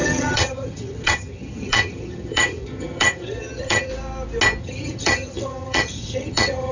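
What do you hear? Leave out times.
Hand hammer striking a hot damascus steel billet on an anvil with a bright ringing clang.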